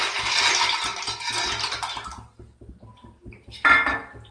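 Dry macaroni pouring from a steel bowl into a steel pot of water, a dense rattle that stops about halfway through. A short metallic clink follows near the end.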